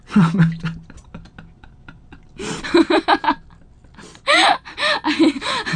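Two people laughing in breathy, gasping bouts, three times.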